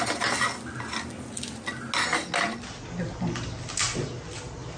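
Dishes clinking and knocking as they are handled: a handful of sharp clinks, the loudest two close together a little over two seconds in.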